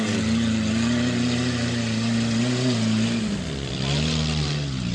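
Engines of a Lada Niva and a Suzuki Samurai running at high revs under load as the two 4x4s push through deep mud. The revs sag a little over three seconds in, then climb again.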